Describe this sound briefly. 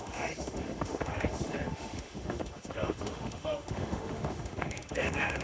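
Wind rumbling on the microphone and waves washing against a small boat, with a spinning reel being cranked as a mahi mahi is reeled in.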